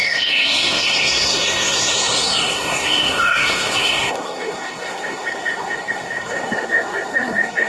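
Wild birds calling: a busy mix of chirps and whistles for about the first half. Then, after an abrupt change in background, a steady series of short, evenly spaced high notes, about three or four a second.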